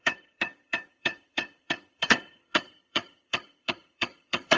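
Claw hammer striking metal in a steady rhythm of about two to three blows a second, each blow with a short metallic ring, as a crimp sleeve is hammered down onto 3/32 steel cable. The blows about two seconds in and near the end are louder than the rest.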